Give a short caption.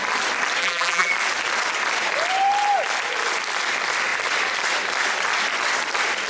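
Theatre audience applauding steadily after a dance performance, a dense even clapping throughout.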